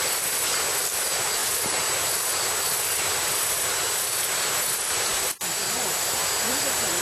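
High, regular insect chirping, about two pulses a second, over a steady outdoor hiss; the chirping stops around five seconds in, and the sound briefly drops out just after.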